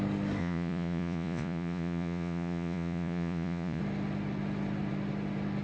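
Haier solo microwave oven running and heating on its timer: a steady electrical hum with a few faint clicks.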